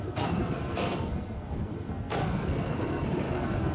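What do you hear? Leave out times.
Large log band-saw mill running with a steady rumble.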